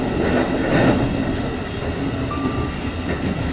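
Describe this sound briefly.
Electric train running along the track, a rush of rail and running noise with faint clicks.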